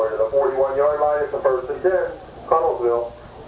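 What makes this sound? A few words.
voice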